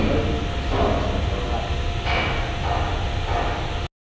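Simulated binaural auralisation of industrial noise: a steady low factory-machine rumble with occasional hammer knocks and a voice reading aloud, heard through a modelled room with an open door. The playback cuts off suddenly right at the end.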